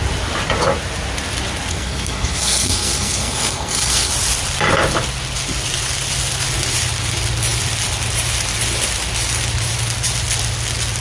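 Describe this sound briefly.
Shredded hash brown potatoes sizzling as they fry in oil in a pan on a butane camp stove.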